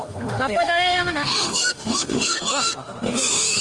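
A large pig squealing while several people hold it down, two loud cries, the second one longer, with men's voices around it.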